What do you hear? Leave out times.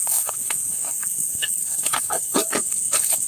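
Crickets trilling steadily at a high pitch.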